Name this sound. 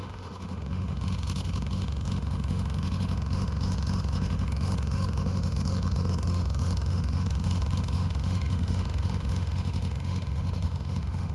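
airplane engine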